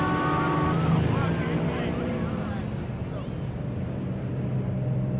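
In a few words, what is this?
car engine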